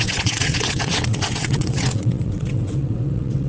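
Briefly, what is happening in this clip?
A 2015-16 Upper Deck Series 2 hockey card pack's wrapper being torn open and crinkled by hand.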